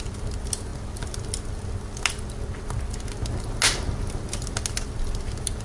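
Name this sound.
clicks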